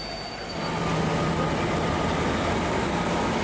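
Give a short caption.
LMS Stanier Black 5 steam locomotive No. 45212 and its train at a station: a steady rumble of the train.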